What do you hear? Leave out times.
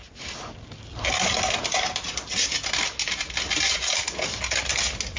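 Cheetah cub gnawing on a raw meat bone.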